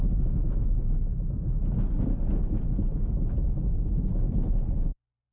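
Car driving on a dirt road: steady engine and tyre rumble that cuts off suddenly about four and a half seconds in.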